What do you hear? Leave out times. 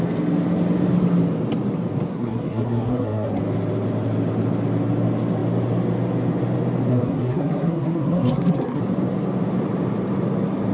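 A car's engine and road noise while driving, the engine hum stepping up and down in pitch as it speeds up and changes gear.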